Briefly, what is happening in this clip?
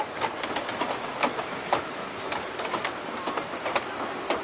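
A miniature railway train's wheels clicking irregularly over the rail joints and points of a 7¼ inch gauge track as it runs away, over a steady hiss.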